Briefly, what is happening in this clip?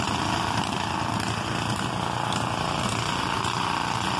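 Small garden tractor engines running in mud.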